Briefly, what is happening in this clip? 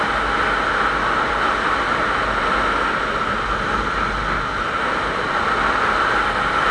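Motorcycle pulling away and picking up speed.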